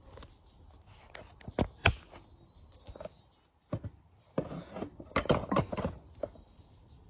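Handling noise on a workbench: two sharp clacks about one and a half seconds in, then a short run of clattering knocks a few seconds later, as objects or the camera are moved about. The starter motor is not running.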